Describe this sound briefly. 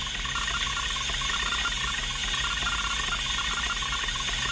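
Lapine Titan 3532 30 MB hard drive doing continuous random seeks: its rotary band stepper motor buzzes and ticks rapidly and without pause as the heads jump across the platters, over a steady hum from the drive.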